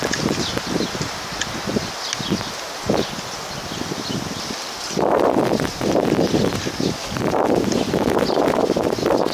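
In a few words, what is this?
wind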